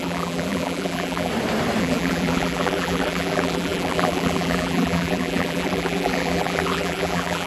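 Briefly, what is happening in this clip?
Model electric trains running around a layout: a steady rumbling whir of wheels and motors on the track.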